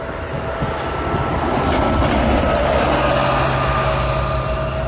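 Turbofan engines of a HOP! Embraer regional jet running on the runway: a steady jet whine over a broad rumble. It swells louder over the first two seconds, then eases off slightly.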